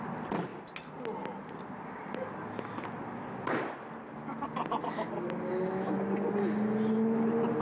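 Fluorescent tube glass breaking on impact: two sharp pops about three seconds apart, each followed by a few small clicks of glass pieces. A low droning tone builds up in the last three seconds.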